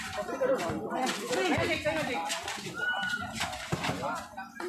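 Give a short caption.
Voices of players and onlookers calling out and chattering over each other, opening with one long drawn-out call, with a few sharp knocks mixed in.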